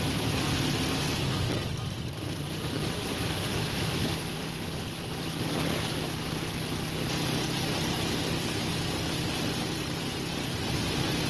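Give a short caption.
Motorcycle riding along a road: steady wind rush over the microphone with the engine's drone underneath.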